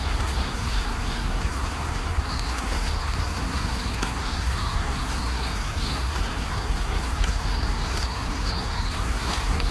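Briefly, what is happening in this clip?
Outdoor garden ambience: a steady hiss over a low rumble.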